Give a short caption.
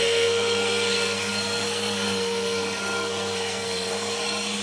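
Bissell Helix upright vacuum cleaner running on carpet with a steady motor hum and whine. Its loudness swells and eases as it is pushed back and forth.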